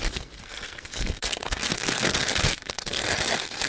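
Plastic packaging being crinkled and crackled loudly in the hands as a squishy toy is unwrapped, in dense rustling bursts with a brief lull about one and a half seconds in.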